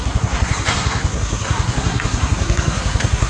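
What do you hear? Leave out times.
Small motorcycle or scooter engine running close by with a fast, steady low putter, over the general noise of street traffic.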